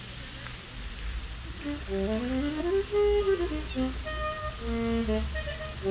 Saxophone player, The Hague
Saxophone player, Lange Vijverberg, The Hague, with traffic, pedestrians, and the Hogvijver fountain in the background. A little windy unfortunately. Binaural recording.